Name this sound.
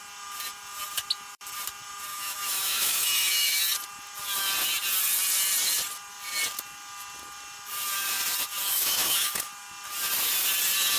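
wood lathe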